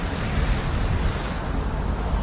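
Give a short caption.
Low rumble of a car moving slowly.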